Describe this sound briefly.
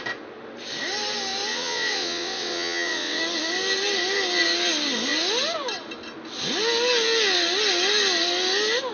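Power tool working titanium exhaust tubing in about six bursts, its pitch dipping and rising as it is pressed into the work.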